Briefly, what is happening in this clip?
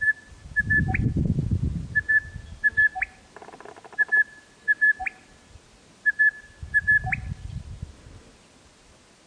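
Male crested bellbird calling.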